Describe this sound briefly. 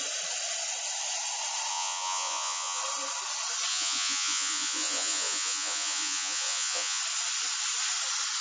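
Kitchen tap water running steadily into a metal bowl held over the sink, filling it with more water, with a few light knocks of the bowl against the tap or sink.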